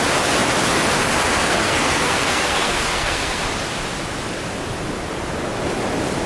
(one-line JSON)
{"title": "台東市, Taiwan - The beach at night", "date": "2014-01-16 18:43:00", "description": "Sitting on the beach, The sound of the waves at night, Zoom H6 M/S", "latitude": "22.75", "longitude": "121.16", "timezone": "Asia/Taipei"}